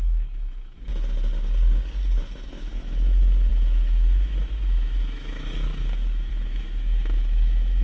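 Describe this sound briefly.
Enduro dirt bike engine running under the rider, with heavy wind rumble on the microphone.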